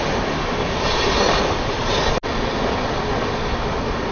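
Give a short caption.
Express passenger train running at speed, heard from inside a coach: steady rumble with wheels clattering over the rail joints.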